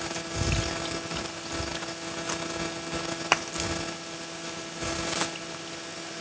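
Hands working a tangled monofilament gill net to free climbing perch: a few faint clicks and low bumps over a steady low hum.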